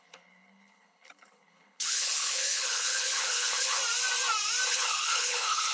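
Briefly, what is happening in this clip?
Small angle grinder fitted with a sanding pad, sanding a pine tabletop.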